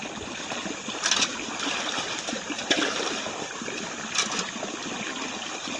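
Shallow stream of water running steadily, with hands sloshing fish and water in an aluminium pot and several sharper splashes as rinse water is tipped out.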